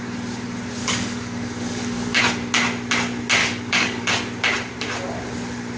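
Metal ladle knocking and scraping sticky banana cake batter off a plastic-gloved hand over a plastic basin: a run of about eight quick, sharp taps, some three a second, in the middle of the stretch.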